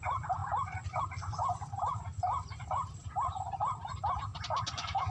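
Rail (tikling) calling: a steady series of short, upward-hooked notes, about three a second.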